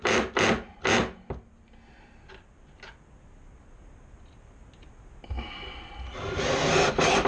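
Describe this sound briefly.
Cordless drill with a pilot countersink bit boring two holes into wood.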